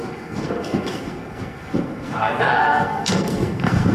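Dull hoofbeats of a horse cantering on the soft dirt footing of an indoor arena, a series of muffled thuds, with a voice rising over them in the second half.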